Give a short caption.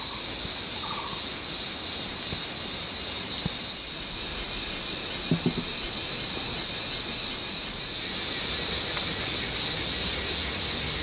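Steady high-pitched chorus of insects that swells and eases in stretches.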